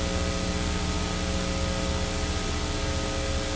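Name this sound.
electrical hum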